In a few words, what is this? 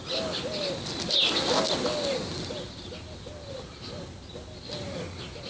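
dove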